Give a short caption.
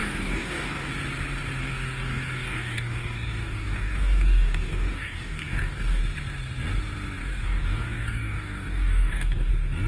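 Snowmobile engine running at speed under a loud, steady rushing hiss.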